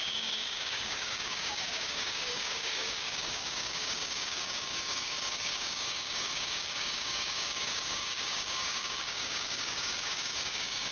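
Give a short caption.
High-speed grinder running continuously.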